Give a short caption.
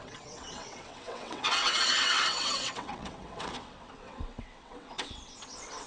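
Reeds and grass scraping along the hull of an aluminium boat as its bow pushes into a muddy bank.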